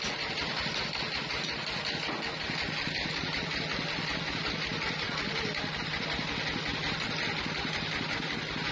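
Band sawmill's engine running steadily, holding an even pitch with a continuous mechanical rattle.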